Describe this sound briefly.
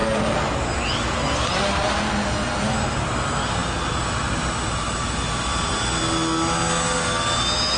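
Small electric RC foam aerobatic plane (a scratch-built EPP Yak) whining in flight from its motor and propeller, the pitch gliding up and down with the throttle and swelling louder several times as it manoeuvres.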